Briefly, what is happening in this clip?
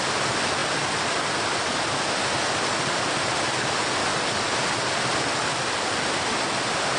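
Waterfall cascading over rock steps: a steady rushing of water.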